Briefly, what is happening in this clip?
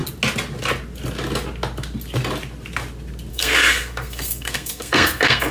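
Tarot cards being shuffled and handled on a desk: scattered sharp clicks and taps of the cards.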